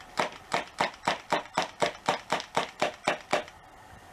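Replica Glock 19 BB pistol fired rapidly at a phone, about fifteen sharp shots at roughly four a second, stopping about three and a half seconds in.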